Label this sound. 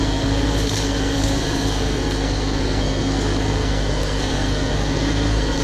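excavator engine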